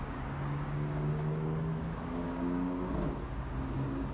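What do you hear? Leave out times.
Road traffic on a wide multi-lane city street.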